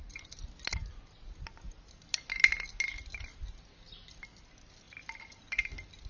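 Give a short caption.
Bamboo wind chime swaying: hollow bamboo tubes knocking together at irregular intervals, each knock with a short ringing note.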